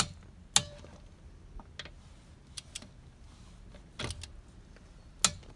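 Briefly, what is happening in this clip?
A click-type torque wrench clicks sharply as the wheel bolts reach the set torque of about 125 Nm. There are about eight clicks at uneven intervals, some with a brief metallic ring.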